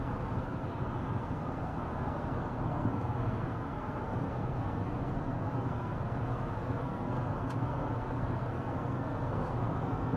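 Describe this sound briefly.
Steady road and tyre noise of a car driving on a rain-wet highway, heard from inside the cabin.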